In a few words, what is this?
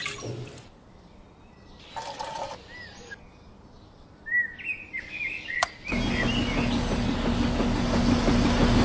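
toy concrete mixer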